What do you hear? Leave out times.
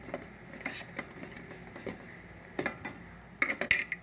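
A cooking utensil clinking and scraping against the metal inner pot of a rice cooker as it turns sweet potato slices frying in butter.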